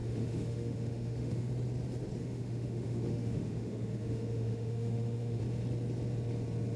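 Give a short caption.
Motorcycle engine running at a steady note under load while climbing, with wind noise rushing over the camera microphone.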